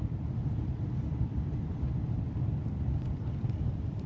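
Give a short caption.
Airbus A350-900 cabin noise during takeoff and initial climb: a steady, deep rumble of the Rolls-Royce Trent XWB engines and rushing air, heard from inside the cabin.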